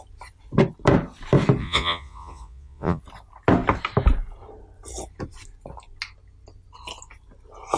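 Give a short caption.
Two people sipping and slurping from ceramic mugs, with swallows and soft mouth noises coming as scattered short clicks and slurps between near-silent gaps.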